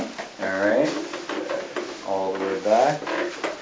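Soft talking in a small room, with faint knocks and handling sounds as a person sits down in a chair.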